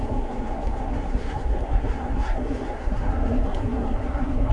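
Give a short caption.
Electric bike riding at a steady cruising speed on pavement: a steady, even-pitched hum from its motor and rolling tyres, over a low wind rumble on the microphone.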